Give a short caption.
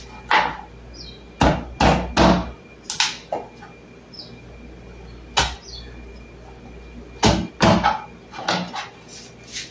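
Kitchen knife and utensils knocking and clattering on a cutting board and counter during food prep: about a dozen sharp knocks at irregular spacing, some in quick clusters.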